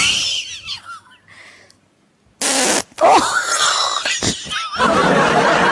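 A woman laughing, muffled behind her hand, loudest and most continuous in the last part; a short sharp burst of noise comes a little before the middle.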